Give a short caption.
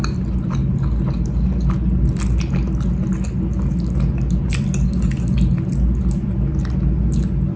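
Close-miked chewing and wet mouth sounds as spaghetti in meat sauce is eaten, with many small scattered clicks, over a steady low hum.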